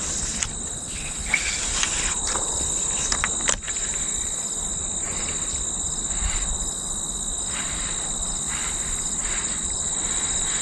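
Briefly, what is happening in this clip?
Insects trilling steadily in two high, unbroken tones.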